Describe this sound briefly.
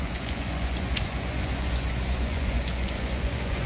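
Heavy rain pouring steadily, a constant hiss with many scattered sharp ticks of drops striking near by and a low rumble underneath.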